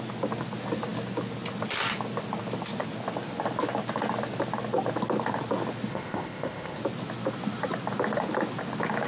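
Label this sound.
plastic toy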